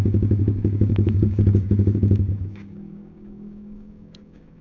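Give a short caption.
Honda CB150R's single-cylinder engine running as the motorcycle rides along.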